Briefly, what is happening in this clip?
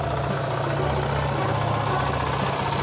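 Suzuki DR350S single-cylinder four-stroke engine idling steadily, freshly rebuilt and just started for the first time.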